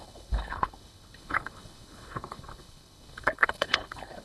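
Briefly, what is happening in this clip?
Handling noise from a camera being put into pond water.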